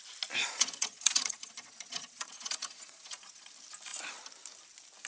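14-gauge steel wire being wrapped and twisted around a log by hand to anchor a trap, giving irregular small clicks and scrapes of wire on wood and metal.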